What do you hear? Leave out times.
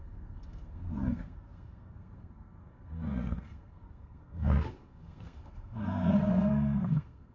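A series of loud roaring vocal calls with pauses between them.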